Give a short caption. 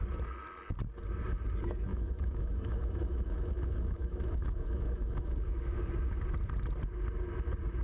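Mountain bike rolling fast down a dirt and gravel trail, heard from a camera mounted on the bike: a loud low rumble of wind buffeting the microphone and tyres on the dirt, with many clicks and rattles from the bike jolting over bumps.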